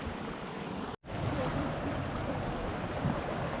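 A small mountain creek running over rocks, giving a steady rush of water. It cuts out abruptly for a moment about a second in, then the same rush carries on.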